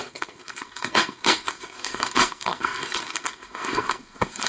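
Clear plastic packing tape crackling and tearing as a cardboard box's cut flaps are pulled open, with several sharp snaps and knocks of the cardboard.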